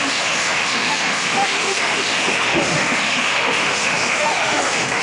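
A roomful of schoolchildren applauding, a steady, dense clapping that keeps going without a break.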